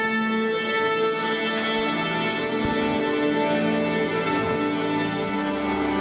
Auditorium Rainier III, Monaco - Orchestra tune up
The Monte-Carlo Philharmonic Orchestra tune up before the start of a show.
Recorded on an Olympus VN8600 internal mics.